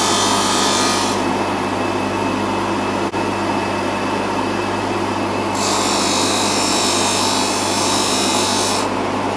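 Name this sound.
polishing wheel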